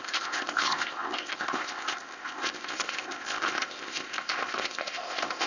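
Printed stickers being peeled off their backing sheet: an irregular run of small crackles and sharp ticks.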